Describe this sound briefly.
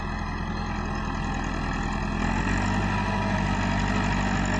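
Massey Ferguson tractor's diesel engine working hard under load as its front blade pushes sand: the revs build up, ease off, and after a sudden break it runs hard again.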